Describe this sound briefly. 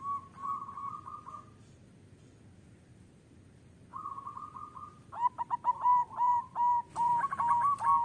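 Zebra dove (perkutut) cooing.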